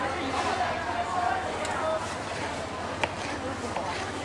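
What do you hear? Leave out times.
Indistinct background voices and chatter.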